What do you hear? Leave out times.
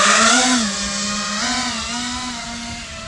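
FPV quadcopter's brushless motors and propellers: a steady idle whine.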